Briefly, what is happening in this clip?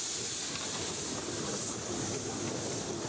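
15-inch-gauge steam locomotive, a half-scale replica of an Indian ZB class engine, hissing steam.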